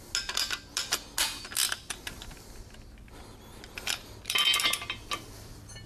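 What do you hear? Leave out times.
Steel hand tools clinking and clicking: a socket and torque wrench being handled and a combination wrench set onto the nut of a bolted steel crossmember bracket. Scattered short metallic clinks come in small clusters with quiet gaps between.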